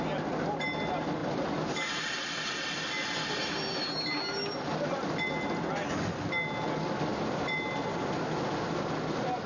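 Diesel locomotive running at idle, with its bell ringing about once a second. From about one and a half to four and a half seconds in, a loud hiss with a faint whistle in it covers the bell.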